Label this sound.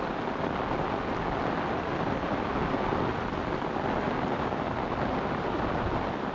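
rain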